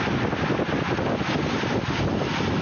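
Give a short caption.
Steady wind noise rushing over a small action camera's microphone on a road bike moving at about 40 km/h, heaviest in the low rumble.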